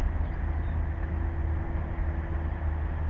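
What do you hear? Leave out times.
Low, steady engine rumble from a bulk cargo ship manoeuvring slowly into berth.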